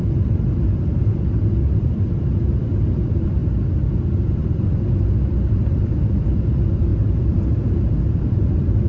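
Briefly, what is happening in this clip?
Cabin noise inside a Boeing 777-300ER on final approach: the steady low rumble of its GE90 engines and the airflow past the wing and flaps.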